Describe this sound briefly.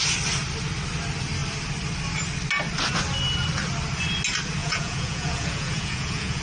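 Scattered metallic clicks and clinks of hand tools and timing chain as the chain is fitted over the engine's timing sprockets.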